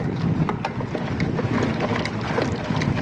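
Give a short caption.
Mountain bike riding a dirt trail, heard from an onboard action camera: wind buffeting the microphone over a steady rumble of tyres on the ground, with frequent sharp clicks and rattles from the bike over the bumps.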